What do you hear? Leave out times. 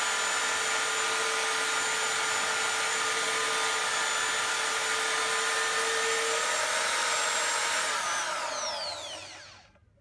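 Corded electric drill, mounted in a wooden stand, running steadily at full speed with a high whine as it spins a non-woven abrasive polishing wheel while a rusty screwdriver shaft is held against it to scrub off rust.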